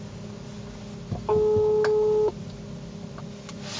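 Phone ringback tone heard over a smartphone's loudspeaker: one steady beep lasting about a second, midway through. It signals that the call has gone through and the called phone is ringing.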